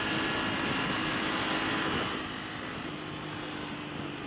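Aprilia RS 660's parallel-twin engine running at road speed under a steady rush of wind. It is louder for the first two seconds, then eases off and settles quieter.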